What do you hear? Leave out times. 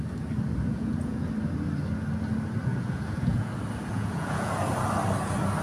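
Steady low hum of a running motor-vehicle engine.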